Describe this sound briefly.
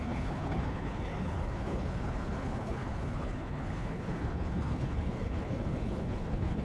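Electric sports car driving fast.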